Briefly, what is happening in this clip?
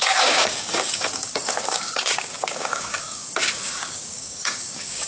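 Air hissing steadily out of a punctured car tire through the hole left by a pulled-out screw, with scattered sharp clicks and knocks of a tire plug kit tool being handled at the tire.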